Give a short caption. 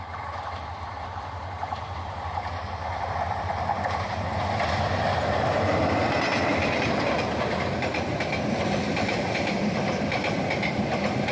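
Bangladesh Railway intercity passenger coaches rolling past close by on metre-gauge track, a dense rumble with wheels clattering over the rail joints.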